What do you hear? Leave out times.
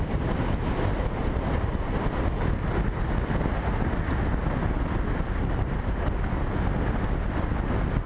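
Motorcycle riding at road speed: heavy wind rush on a bike-mounted camera's microphone over the engine running.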